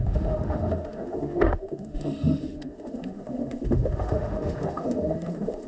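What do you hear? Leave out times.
Underwater scuba breathing heard through the camera: exhaled bubbles churning and gurgling.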